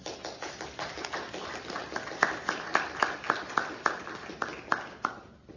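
Scattered applause from a small congregation, a handful of people clapping unevenly, dying away about five seconds in.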